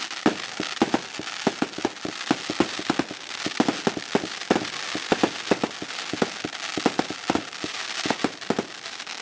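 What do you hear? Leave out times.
Pyrofactory 'Austrian Power' consumer firework battery firing: a rapid, continuous string of sharp reports as shots launch and burst, over dense crackling.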